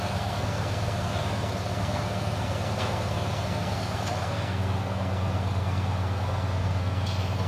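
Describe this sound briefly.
Heavy diesel engine of a Madill 123 tracked grapple yarder running as the machine travels.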